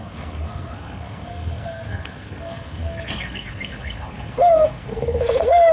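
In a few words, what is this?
dove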